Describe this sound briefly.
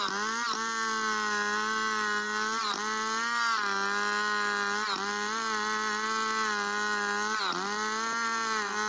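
Stihl 070 two-stroke chainsaw ripping lengthwise through a log in freehand milling, held at high revs under load.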